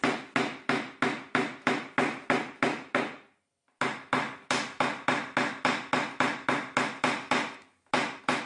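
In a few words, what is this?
knockdown hammer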